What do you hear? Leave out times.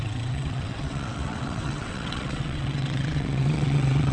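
Idling and creeping traffic.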